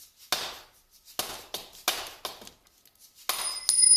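Hammer blows on metal, driving a part out of a lathe apron: four separate strikes, then a quick run of strikes near the end that leave a high metallic ring.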